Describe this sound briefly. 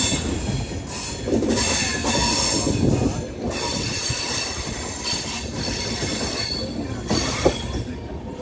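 Passenger train running, heard from inside the coach: a steady rumble of wheels on rail with short knocks over the rail joints and points.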